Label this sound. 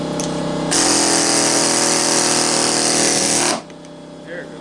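air chisel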